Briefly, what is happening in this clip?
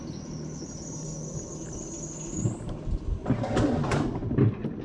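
Mountain coaster sled rolling along its steel rail track.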